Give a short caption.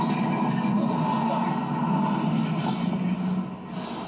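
A film soundtrack playing through a television's speaker.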